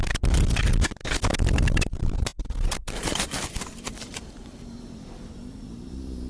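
Crash noise: loud scraping and tumbling with sharp knocks as the camera's vehicle goes down and the camera rolls into roadside grass. It fades over a few seconds into an engine running steadily, which cuts off abruptly near the end.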